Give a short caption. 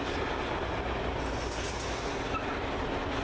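Intermodal freight train passing close by.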